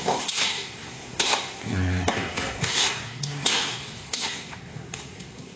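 Metal spatula scraping and clattering against a wok in irregular strokes, stir-frying chopped chicken gizzards.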